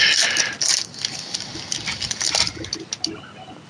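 Foil wrapper of a trading-card pack crinkling as it is torn open by hand, with light rustles and clicks that thin out after about three seconds.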